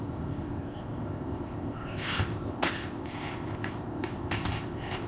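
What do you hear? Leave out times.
Plastic dash cam housing and rear camera being handled with fabric-gloved hands: a handful of light clicks and brief scrapes.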